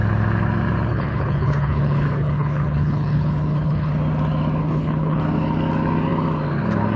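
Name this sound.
engine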